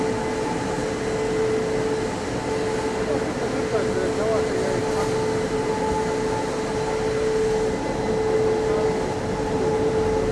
Strozynskiego, Orlen gas station - car wash and air compresor
sound of automatic car wash in full operation. man talking on a phone nearby. air compressor pumping air into a tire. (roland r-07 internal mics)
Poznań, Poland, 12 September, 11:04